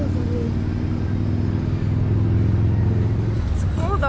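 A steady low droning hum, engine-like, that fades out shortly before the end.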